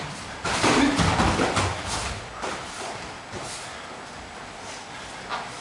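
Nippon Kempo sparring exchange: a rapid burst of blows landing on protective armour about half a second in, loudest at its start, followed by a few scattered thuds and footfalls on the mat.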